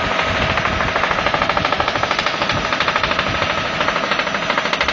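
Helicopter in flight, heard from inside the cabin: the rotor blades beat in a rapid, even chop, with a steady whine underneath.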